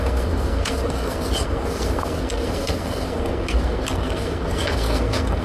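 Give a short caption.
Close-miked eating sounds: chewing and mouth smacks with scattered short, sharp clicks as rice is eaten by hand, over a steady low hum.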